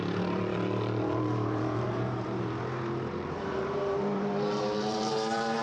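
Vintage race car's engine running at speed: a steady drone that rises in pitch as the car accelerates, growing louder near the end as it comes closer.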